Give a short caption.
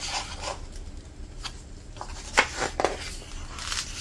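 A page of a hardbound book being turned by hands in nitrile gloves: paper rustling.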